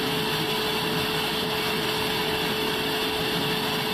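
Large vertical band saw running steadily as its blade rips lengthwise through a log slab pushed through by hand, a constant whine with one steady tone in it.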